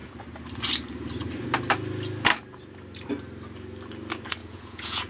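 A man chewing and smacking his lips as he eats soft braised chicken and rice with his fingers, with a string of short sharp clicks. A steady low hum runs underneath.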